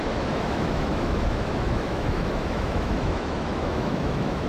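Steady rush of ocean surf breaking along a rocky shore, with wind buffeting the microphone.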